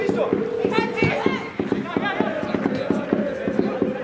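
Field sound from a football match played without spectators: players' calls and shouts on the pitch, over a steady hum and scattered small clicks.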